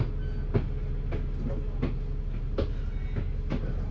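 Dennis Enviro500 MMC double-decker bus under way, a steady low engine and road rumble with sharp knocks and rattles every half second to second.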